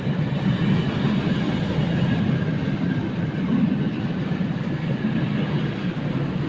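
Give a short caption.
Freight train of Eaos open coal wagons rolling past, a steady rumble of wheels on rail with some clickety-clack.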